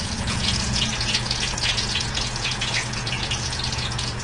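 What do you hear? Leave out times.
Potato sticks deep-frying in hot oil in a saucepan.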